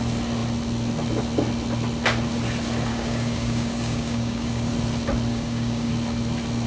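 A steady low hum, with a few faint clicks and one sharp click nearly two and a half seconds in.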